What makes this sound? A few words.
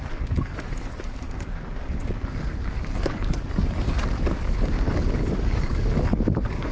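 wind noise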